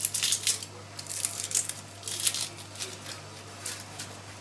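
Dry, papery onion skin crackling and tearing as it is peeled off by hand, in several short bursts.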